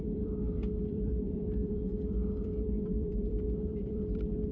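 Steady cabin noise of an Airbus A320-family jet taxiing, its engines at idle: an even drone with a constant mid-pitched hum and a low rumble, with a few faint clicks and rattles.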